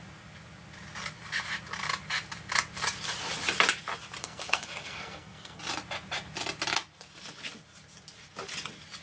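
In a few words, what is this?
scissors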